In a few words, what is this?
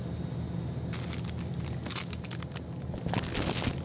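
rustling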